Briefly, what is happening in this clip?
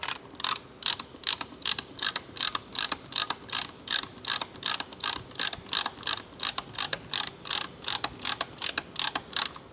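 Ratcheting clicks of a hand nutsert (rivet nut) setting tool as it is worked to set a nutsert in the sheet-steel A-pillar.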